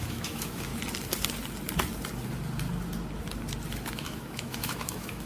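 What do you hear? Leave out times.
Origami paper crinkling and crackling in short, scattered crackles as it is folded and creased by hand against a table, over a steady low hum.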